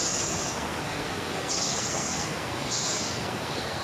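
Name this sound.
animal call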